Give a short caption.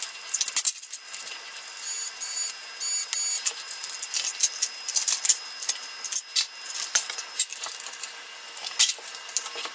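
Sped-up sound of a laptop being taken apart: fast clicks and rattles of plastic and metal parts and screws.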